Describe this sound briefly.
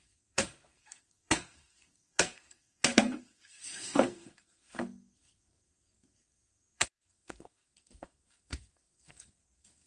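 Chopping with a blade.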